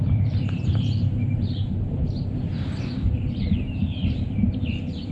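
Small birds chirping and calling over and over in dry scrub, many short high chirps overlapping, over a steady low rumble.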